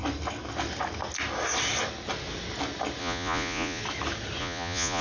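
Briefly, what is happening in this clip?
Close-up chewing and slurping of chow mein noodles, with many irregular small wet smacks and clicks from the mouth.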